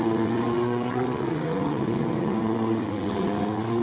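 Off-road 4x4's engine working under load as the vehicle wades through deep water, its revs dipping twice and climbing again near the end.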